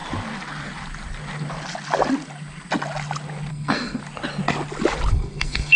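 Footsteps and grass brushing as someone walks along a grassy ditch bank, with a few sharp clicks in the second half over a faint steady low hum.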